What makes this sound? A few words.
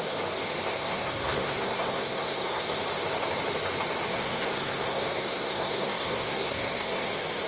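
milling machine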